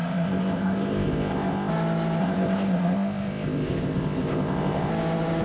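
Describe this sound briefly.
Yamaha FZ09 inline-three motorcycle engine driving a race car, heard from the cockpit at racing speed. It starts at high revs.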